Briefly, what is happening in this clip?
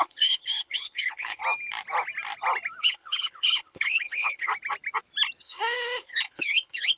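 Shrike nestlings begging in the nest.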